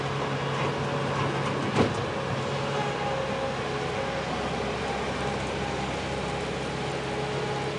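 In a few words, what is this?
diesel engine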